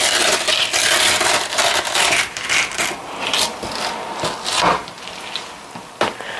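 Fillet knife slicing and scraping through a lingcod's flesh and skin on a cutting board: a quick run of rasping cutting strokes, then a sharp knock about four and a half seconds in and a lighter one a little later.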